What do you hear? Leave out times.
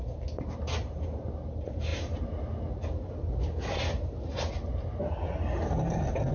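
A few faint clicks and light taps from hands handling the bare aluminium V6 engine.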